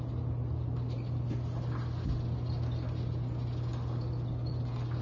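Fineliner pen scratching on paper as it is driven round inside nested plastic spirograph gear wheels, with faint ticks from the wheels, over a steady low hum. One soft knock about two seconds in.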